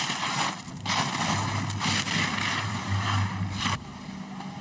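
Ski edges scraping and carving on hard-packed race snow as a giant slalom racer turns through the gates at speed, heard as several long swishing surges.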